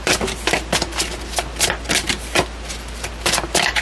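A deck of tarot cards being shuffled overhand by hand: quick slaps and swishes of cards, about four a second, with a short pause before a last few near the end.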